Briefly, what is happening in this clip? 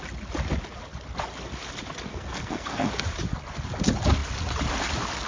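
Sea water splashing and churning as swimmers thrash beside a boat's hull and pull themselves up its side.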